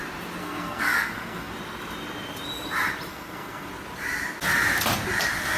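A crow cawing: four single caws spaced one to two seconds apart. Near the end comes a sharp knock over louder background noise.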